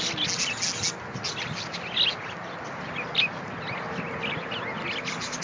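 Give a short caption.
A flock of budgerigars chirping and chattering.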